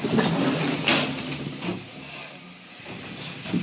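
Elevator doors sliding closed, with a few light knocks in the first couple of seconds.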